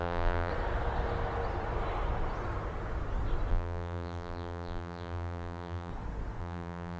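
Outdoor ambience: a low, steady rumble with a few short bird chirps about four to five seconds in.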